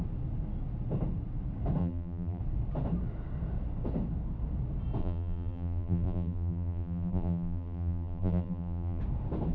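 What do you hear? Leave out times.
Electric passenger train running along the line, heard from inside the train.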